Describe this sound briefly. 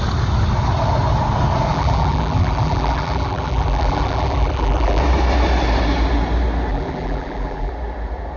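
Class 37 diesel locomotive working hard as it hauls a passenger train past.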